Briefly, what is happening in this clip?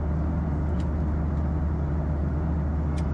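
Cabin noise of a Boeing 737-800 airliner in cruise flight, heard from a window seat: a steady, unchanging low drone.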